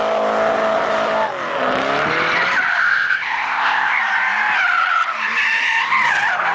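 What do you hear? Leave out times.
BMW drift cars sliding sideways with tyres squealing, their engines revving up and down again and again as the throttle is worked through the slides.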